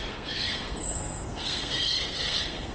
Soundscapes > Nature
A heron in the Foix River Park, Baix Penedès, Catalonia, Spain. Recorded with a ZOOM H2n recorder.